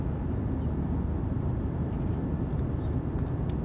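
Steady low rumble of airliner cabin noise, engines and rushing air, with one light click near the end.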